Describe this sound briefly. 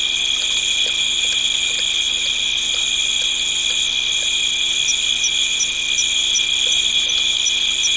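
Steady night chorus of insects, several high continuous trills layered together without a break.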